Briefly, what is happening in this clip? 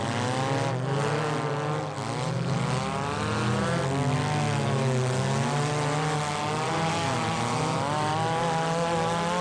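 Several demolition derby cars' engines revving together, their pitches rising and falling as the cars accelerate and back off.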